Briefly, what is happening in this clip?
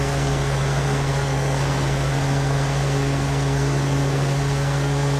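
Toro Z-Master 4000 zero-turn mower's engine running at a steady speed with the blades cutting grass, a constant drone with a whirring hiss over it.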